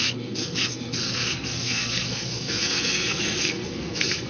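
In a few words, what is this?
noise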